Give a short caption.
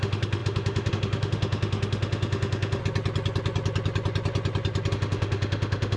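Small inboard engine of a motorized outrigger boat (bangka) running steadily underway, with a fast even pulse.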